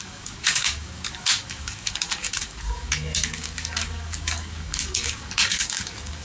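Plastic 2x2x2 gear cube being twisted by hand: irregular light clicks and clacks as its geared pieces turn.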